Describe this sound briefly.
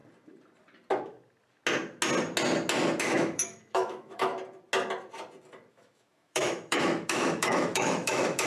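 Hammer striking a steel chisel held against the rusty sheet-metal panel of a Ford Model A's rear body, cutting the old panels apart.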